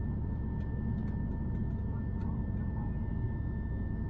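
Steady low rumble of an airliner's engines heard from inside the passenger cabin, with a faint steady whine over it and a few light clicks.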